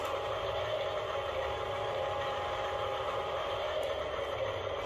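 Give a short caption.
Huina remote-control toy excavator's geared electric motors whirring steadily as the boom and bucket move through sand.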